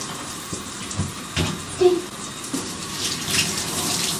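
Bath water running into a bathtub and splashing over a dog's coat as he is washed, with the splashing heavier a little past three seconds in. A couple of light knocks come in the first two seconds.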